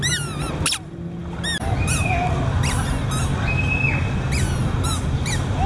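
Repeated short, high squeaky chirps from an animal, several a second, over a steady background noise that grows louder about one and a half seconds in.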